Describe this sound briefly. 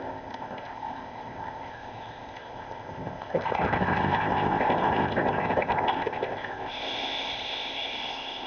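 Scuba diver breathing through a regulator.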